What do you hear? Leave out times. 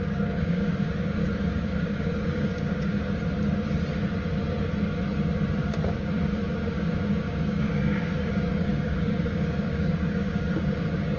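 Steady hum of the blower fan in a laminar flow cabinet: an even drone with several steady tones, with a few faint clicks scattered through it.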